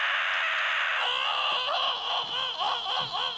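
A man screaming loudly, a long held scream that about half a second in breaks into a wavering, warbling wail rising and falling about three times a second.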